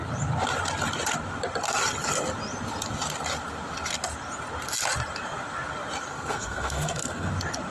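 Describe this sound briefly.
Coconut leaflets being stripped from their midribs for a tingting broom.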